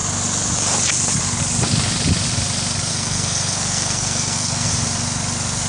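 Water jetting from a garden hose and spraying over a lawn in a steady hiss, over a steady low motor hum.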